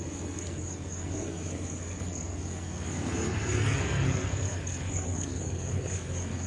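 A car passing on the street, swelling and fading about two and a half to four and a half seconds in, over a steady low hum of traffic. Insects keep up a high, evenly pulsing chirp.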